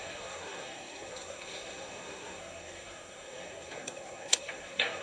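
Crane truck engine running at a steady idle, a low even hum, with a few sharp clicks and a louder knock near the end.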